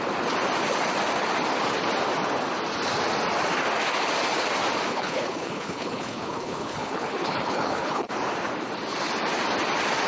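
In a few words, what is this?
sea waves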